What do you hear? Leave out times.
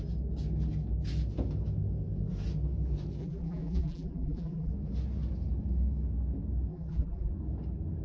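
Passenger lift running: a steady low rumble of the car and its machinery, with scattered light clicks and rattles.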